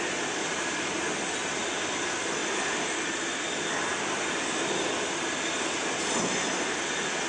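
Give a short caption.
Vertical milling machine's spindle and end mill cutting a slot in an aluminium extrusion die under flood coolant, a loud steady machining noise with a faint high whine.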